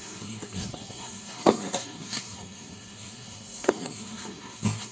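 A cardboard smartphone box being handled as its lid is lifted off: faint scuffing with a few sharp taps, about two, four and five seconds in.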